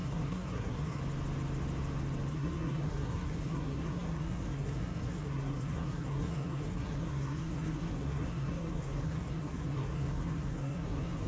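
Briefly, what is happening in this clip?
Helicopter in flight heard from inside the cabin: a loud, steady drone of engine and rotor with a strong low hum, unchanging throughout.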